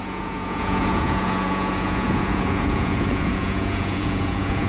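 Westinghouse J34 turbojet engine running on the pontoon, a loud steady rush over a low hum with a faint high whine. It gets a little louder about a second in.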